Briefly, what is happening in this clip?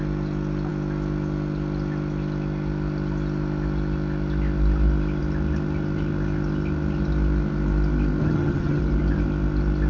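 Aquarium filter running: a steady motor hum with water trickling and splashing back into the tank.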